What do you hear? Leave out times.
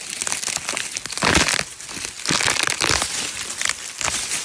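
Dry fallen leaves and twigs crunching and rustling in a series of short, irregular bursts.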